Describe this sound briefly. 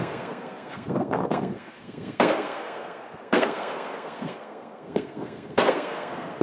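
Lesli Turbo Tvist compound fireworks cake firing shot after shot.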